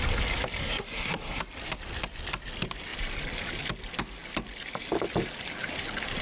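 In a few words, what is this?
knife chopping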